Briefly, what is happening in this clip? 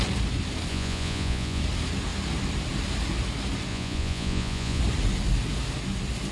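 Heavy rain on the windshield and body of a moving vehicle, with a steady low engine and road rumble underneath.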